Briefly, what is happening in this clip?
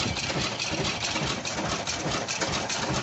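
Ruston Hornsby stationary diesel engine running with a rapid, even beat of firing strokes.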